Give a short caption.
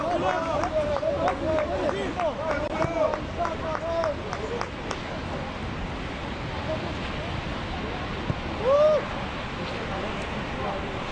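Open-air sound of a football match: players and nearby spectators calling out and talking.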